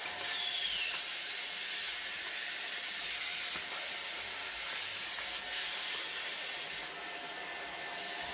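Two Deerma handheld stick vacuums, a DX700 and a DX810, run together as they suck up small bits of litter off a tile floor. The sound is a steady loud rush of air with a constant high motor whine.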